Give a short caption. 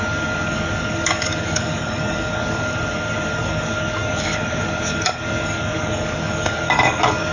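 Metal spoon clinking against a cooking pan a few times as fish pieces are lowered into a simmering curry.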